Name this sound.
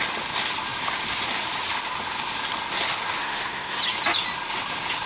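background hiss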